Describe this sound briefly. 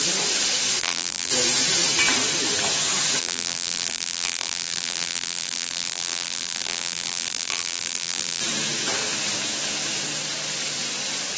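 Chopped onions and green chillies sizzling loudly and steadily as they fry in a steel kadai. A steel ladle stirs them, scraping and clinking against the pan now and then.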